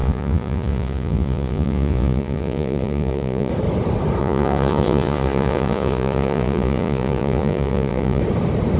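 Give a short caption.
Ocean surf breaking on a sandy beach.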